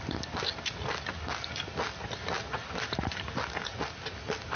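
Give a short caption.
Crunching and chewing of frozen passionfruit ice coated in sesame seeds.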